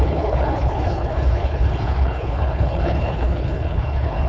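Boeing 727's three Pratt & Whitney JT8D turbofans running as the jet rolls along the runway: a steady rush of jet noise over a low rumble. A faint high whine comes in about halfway through.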